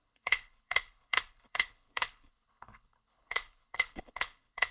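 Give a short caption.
A strong magnet wrapped in gaffer's tape stroked back and forth across the body of a TappLock One+ fingerprint padlock, each stroke a sharp click.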